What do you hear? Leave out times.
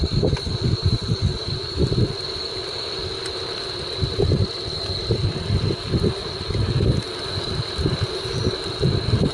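Wind buffeting the microphone in uneven low gusts while riding a bicycle, over a steady high-pitched chorus of insects.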